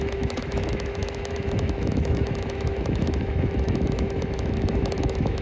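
Electric scooter riding along a paved road: a steady motor whine holds one pitch throughout, over a low rumble of wind on the microphone and tyres on the road.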